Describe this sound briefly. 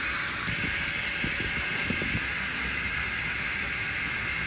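A small electric air pump spins up with a quickly rising whine and runs steadily, inflating an air mattress.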